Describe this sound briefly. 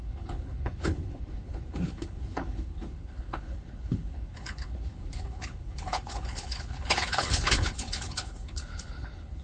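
Scattered light clicks and taps as wiring and plastic connectors are pulled out of a steel computer tower chassis.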